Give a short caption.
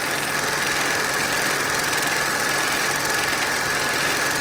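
8mm film projector running, a steady mechanical whirr with a constant high whine, a low hum and a faint regular pulsing from the film transport.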